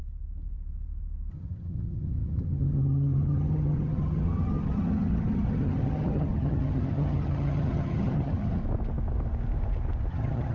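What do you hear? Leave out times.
1978 Corvette's small-block V8 heard from inside the cabin.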